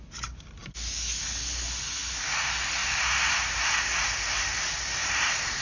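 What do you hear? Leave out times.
Iwata Eclipse HP-CS gravity-feed airbrush spraying a test swatch of freshly mixed paint onto card.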